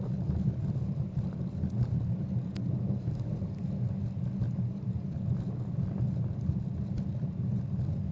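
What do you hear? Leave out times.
Steady low rumble of a bicycle rolling over a snow-covered path, tyre and wind noise on the bike-mounted camera, with a few faint ticks.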